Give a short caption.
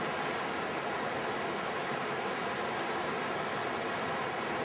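Steady, loud rush of fast river water pouring through rapids and over a standing wave.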